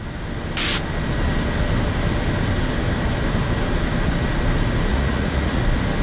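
Steady rushing noise of airflow and air conditioning on a Boeing 787-9 flight deck in flight, fading in over the first second, with a brief hiss about a second in.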